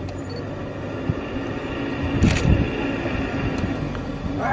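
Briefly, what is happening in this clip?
A few short voice-like calls that rise and fall in pitch.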